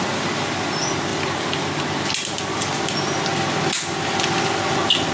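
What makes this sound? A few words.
scissors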